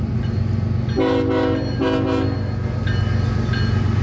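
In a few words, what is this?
freight train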